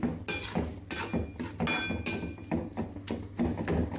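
Metal spatula knocking and scraping against a stainless steel kadhai while stirring and breaking up thick orange pulp, with about two or three strokes a second; several strikes leave the pan ringing briefly.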